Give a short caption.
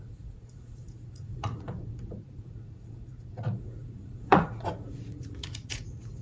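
Plastic LEGO mech parts clicking and knocking as the limbs are pulled off and handled, in scattered sharp clicks.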